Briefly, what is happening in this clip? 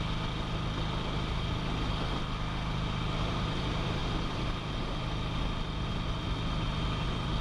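2008 Harley-Davidson Sportster 883L's air-cooled V-twin engine running steadily while the bike cruises, with no change in engine speed.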